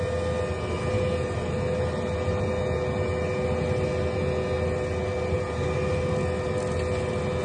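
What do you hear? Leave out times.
Skid steer running with a hydraulic Kubota SC4072 rotary brush cutter driven off it, heard from the operator's seat: a loud, steady drone with a held whine over it.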